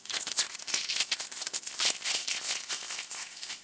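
Thin plastic shrink-wrap film being peeled off a lighter and crumpled in the hands: a dense, uneven run of crinkling crackles.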